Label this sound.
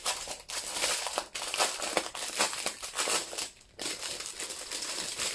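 plastic bag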